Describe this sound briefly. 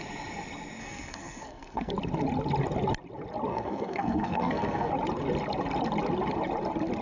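Scuba regulator breathing recorded underwater.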